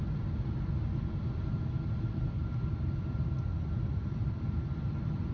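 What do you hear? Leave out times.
Steady cabin noise inside a Boeing 777-300 descending on approach: a low rumble of airflow and its Rolls-Royce Trent 892 engines, with a faint steady high tone over it.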